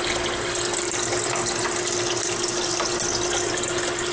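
Water trickling and dripping in a home fish tank, with scattered small drips over a steady hum.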